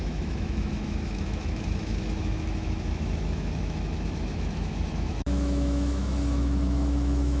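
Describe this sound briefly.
Boatyard haul-out sounds: a travel lift's engine running steadily.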